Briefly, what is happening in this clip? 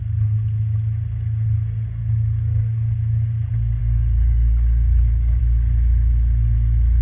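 CMB91RS nitro methanol engine of an RC offshore race boat running at low revs, heard muffled and close, as a low steady rumble.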